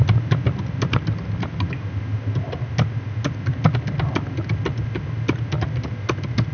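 Typing on a computer keyboard: irregular key clicks, several a second, over a steady low hum.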